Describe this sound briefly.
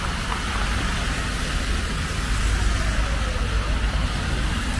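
Street traffic: a steady rumble of cars passing.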